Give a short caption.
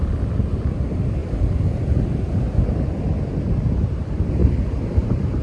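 Strong wind buffeting the microphone with a steady low rumble, over ocean surf washing onto the beach.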